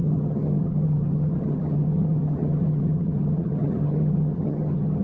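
A small high-wing turboprop plane's engines droning, heard inside the cabin while the plane rolls along the runway: a loud, steady low hum over rumble that wavers about once a second.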